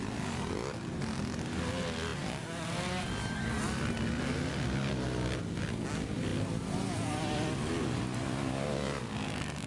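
Several motocross dirt bike engines revving and accelerating as the bikes race past, their pitch rising and falling, with a voice heard over them.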